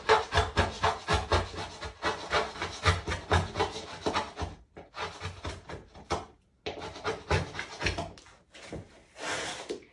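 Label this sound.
pencil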